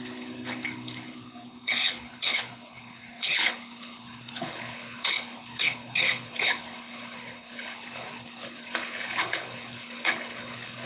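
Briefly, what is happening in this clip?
Chicken and vegetables simmering in sauce in a steel wok with a soft sizzle, broken by scattered sharp pops and clicks that come singly or in quick clusters.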